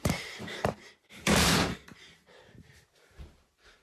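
Two sharp knocks, then a loud half-second thump about one and a half seconds in.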